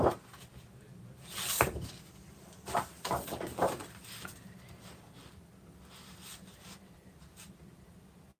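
Sheets of patterned craft paper being handled and slid over card stock: a few short paper rustles and swishes in the first four seconds, then only faint handling noise.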